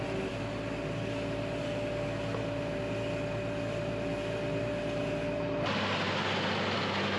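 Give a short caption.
Tractor running steadily as it tows a bale wrapper wrapping on the move, with a steady whine over the engine.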